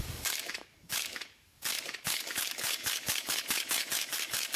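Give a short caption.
.22LR rounds fired from an AR-15 rifle through a CMMG .22LR conversion kit.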